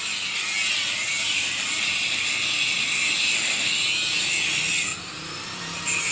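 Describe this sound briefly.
Angle grinder disc grinding against steel tube, a loud, steady high-pitched screech.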